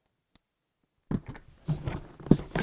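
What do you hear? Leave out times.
Rustling and knocks from a large hard plastic drone case being handled on a wooden deck.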